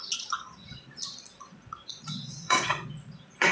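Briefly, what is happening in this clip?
A metal spoon clinks against a ceramic bowl while scooping up bilo-bilo.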